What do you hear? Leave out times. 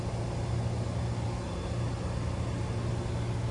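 Steady low hum of a stopped Amtrak passenger train idling at the platform, its equipment running without change.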